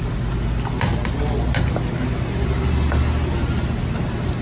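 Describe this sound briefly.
Shrimp spaghetti sizzling in oil and pasta water in a frying pan, with sharp knocks as the pan is tossed.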